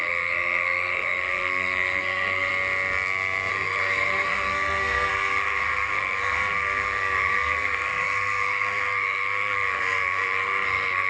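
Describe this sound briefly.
Racing hydroplane's engine heard from onboard.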